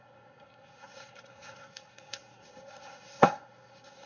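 Hardcover picture book handled and closed on a table: light rustling of pages and cover with a few small clicks, then one solid thud about three and a half seconds in as the covers shut.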